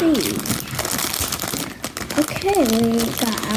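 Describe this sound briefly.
Thin clear plastic packaging crinkling and rustling in irregular bursts as it is handled and torn open. There are a few sharp crackles.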